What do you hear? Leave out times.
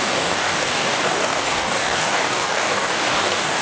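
Steady monsoon rain falling, a dense, even hiss with no distinct drops standing out.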